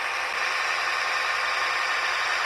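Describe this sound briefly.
Märklin 37730 model of a DB class 648.2 (LINT 41) diesel railcar, its sound decoder playing a running diesel engine through the model's small speaker, with the model rolling along the track.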